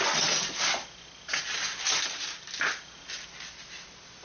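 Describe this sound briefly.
Utility knife cutting open a cardboard box, a run of small scratchy clicks as the blade slices the tape and cardboard.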